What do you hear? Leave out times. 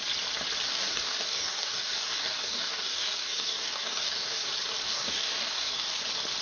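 Salted whole fish deep-frying in hot oil in a steel wok.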